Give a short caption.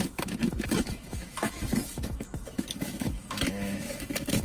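A set of keys jangling and scraping as a key slits the tape on a cardboard shipping box, with irregular sharp clicks and scratches of the packaging being worked open.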